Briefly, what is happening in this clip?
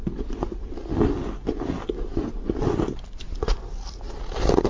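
Close-miked biting and crunching of powder-coated ice cubes.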